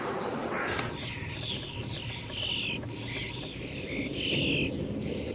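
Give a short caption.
Sparrows chirping.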